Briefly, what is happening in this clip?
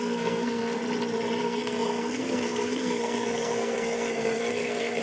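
Homemade 12-volt water pump, a 3D-printed impeller housing driven by an RS-775 DC motor, running with a steady whine over the rush and splash of the jet of water it throws out.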